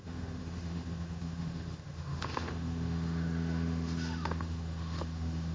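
Electric RC rock crawler's motor and gearbox whining steadily as it crawls over rocks, with a few sharp clicks from the tyres and chassis knocking on stone.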